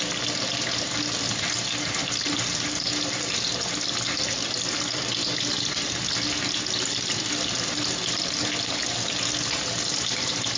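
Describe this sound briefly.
Breaded chicken cordon bleu shallow-frying in oil in a pan: a steady sizzle with scattered small crackles and pops, and a few sharper pops along the way.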